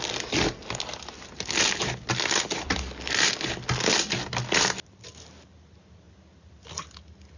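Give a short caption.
Hands squeezing and pulling clear slime.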